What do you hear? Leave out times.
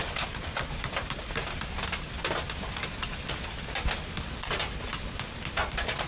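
Small wood fire crackling and popping in irregular sharp clicks.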